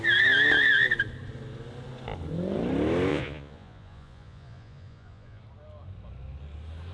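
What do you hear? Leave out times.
High-performance car engines being revved with repeated throttle blips and held revs.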